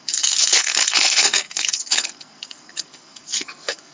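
Cardboard trading cards being flicked and slid across a stack by hand: a dense run of papery clicks and snaps lasting about two seconds, then a few scattered single clicks.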